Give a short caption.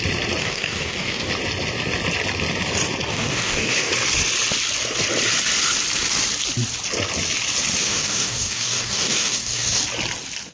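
High-pressure water jet from a steel pipe nozzle fed by a lawn irrigation pump, hissing steadily and splashing on dock decking.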